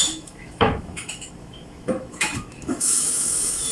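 A few faint, scattered taps and knocks of a kitchen knife and ingredients being handled on a wooden cutting board, followed by a steady faint hiss in the last second.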